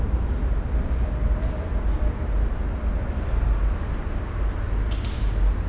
Marienkirche, Berlin, Germany - church belfry
at the site of dance of death
19 May, 21:22